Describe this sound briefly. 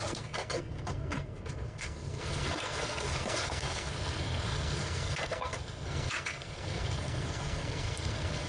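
Mutton and tomatoes sizzling steadily in an aluminium karahi, with metal tongs and a spatula clinking and scraping against the pan.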